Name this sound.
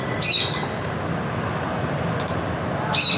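computer mouse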